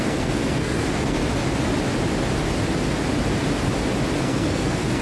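Davis Falls in Pokhara, Nepal, plunging into its deep gorge: a steady, even rush of falling water with no change in level.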